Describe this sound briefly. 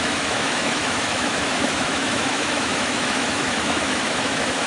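Water of a forest stream pouring over small stepped rock cascades: an even, steady rush.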